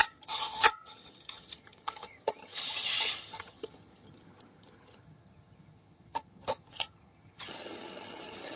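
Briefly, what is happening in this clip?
Camp cooking gear handled by hand: clinks and knocks of a metal pot and stove parts, some with a short ring.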